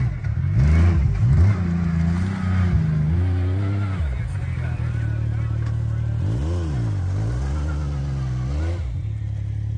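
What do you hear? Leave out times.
Turbocharged Yamaha YXZ1000R side-by-side's three-cylinder engine running.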